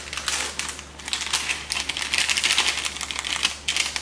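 Plastic ramyun sachet crinkling as it is torn open, then its dried vegetable flakes shaken out into the pot of water, a dense patter of small clicks and rustles.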